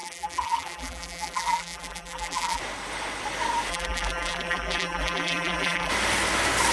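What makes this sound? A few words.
bird call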